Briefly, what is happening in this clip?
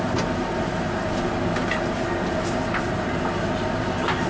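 Steady mechanical hum with several fixed tones.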